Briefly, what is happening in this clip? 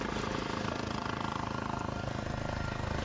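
Airbus H145M helicopter running close by.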